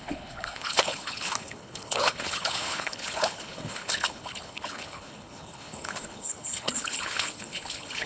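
Dogs splashing and sloshing in a shallow muddy puddle, with irregular splashes as a dog lies and rolls in the water and others wade in it.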